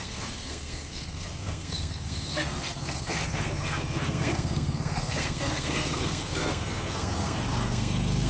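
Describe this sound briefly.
High-pressure car-wash water jet spraying against a car's body panels, a continuous hiss of spray and spatter.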